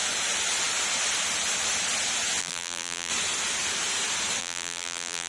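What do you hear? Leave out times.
A steady, even hiss with no separate sounds in it.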